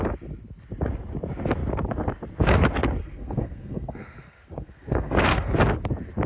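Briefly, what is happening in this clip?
Strong gusting mountain wind buffeting the microphone in irregular loud blasts.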